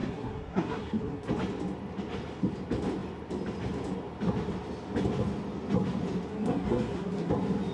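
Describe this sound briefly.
Diesel railcar running along the line, heard from inside the car: a steady engine and running drone with the wheels clicking over rail joints.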